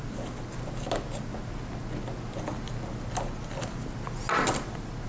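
Screwdriver working a screw out of the metal frame of a 1920s Monroe mechanical calculator: faint scrapes and ticks, with one sharp click about four seconds in.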